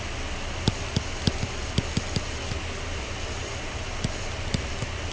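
Stylus clicking and tapping on a tablet computer's screen while words are handwritten: irregular light clicks, several a second, over a steady low hum.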